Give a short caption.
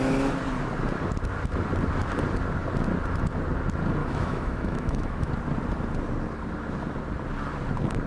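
Exhaust note of a 2010 Mazda3 GT's 2.5-litre four-cylinder through a new Magnaflow muffler, heard at the tailpipe while driving.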